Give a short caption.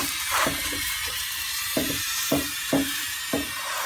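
Oil sizzling under a stuffed paratha frying on a nonstick tawa: a steady sizzle with scattered sharp pops and crackles.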